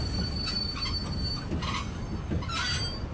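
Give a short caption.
Train wheels running on the rails.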